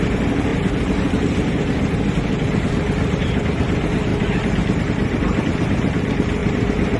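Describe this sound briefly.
Boat engine running steadily at a constant speed: a loud, even mechanical noise with a constant low hum.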